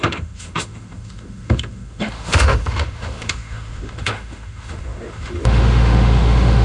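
Metal clinks and clicks of a wrench working on hydraulic hose fittings on a bucket truck's bucket. Near the end, the bucket truck's engine and hydraulic system come in abruptly, running loud and steady with a low hum.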